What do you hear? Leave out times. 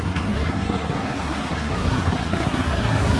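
Fiat (New Holland) 480 tractor's diesel engine running steadily as the tractor is driven.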